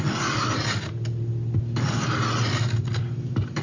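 Steel knife blade drawn along a Work Sharp Benchstone's diamond sharpening plate: two long gritty scraping strokes of about a second each with a short pause between, then a sharp click near the end. The strokes are raising a strong burr on the edge.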